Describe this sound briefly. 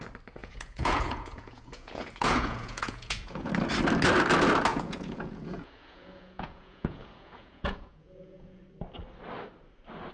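Hard plastic toys and candy balls being crushed under a rolling car tyre.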